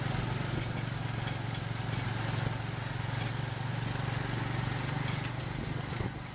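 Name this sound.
motorcycle engine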